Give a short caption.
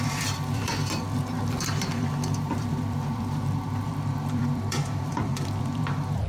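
Metal utensil clinking and scraping against a stainless steel stockpot as crabs cooking in coconut milk are stirred and lifted, with a few sharp clanks standing out.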